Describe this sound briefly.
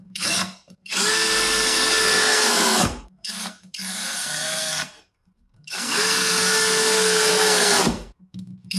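Battery-powered drill driving woodscrews into plywood and 2x4 lumber.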